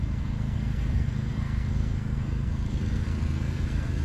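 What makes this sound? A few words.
engine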